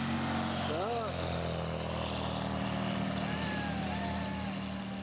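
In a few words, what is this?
aircraft engine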